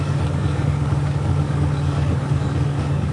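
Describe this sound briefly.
Threshing mill running steadily as sheaves of corn are fed into it: a continuous, even machine hum.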